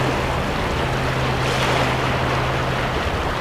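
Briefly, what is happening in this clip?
Small ocean waves washing in over seaweed-covered shore rocks.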